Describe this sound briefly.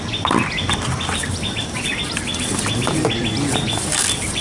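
Small birds chirping in short, rapidly repeated notes, with a few sharp clicks standing out above them.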